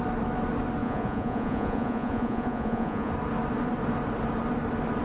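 A ship's machinery running aboard a freight ferry at sea: a loud, steady hum with several fixed tones over a low rumble. It starts suddenly at the very beginning.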